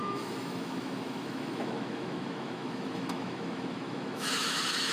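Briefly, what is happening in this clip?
São Paulo Metro train humming at the platform.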